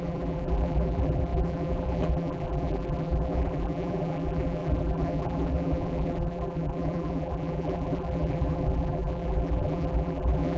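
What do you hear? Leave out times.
Steady low rumble of a coach driving along a motorway, its engine, tyres and road noise heard from inside the cabin.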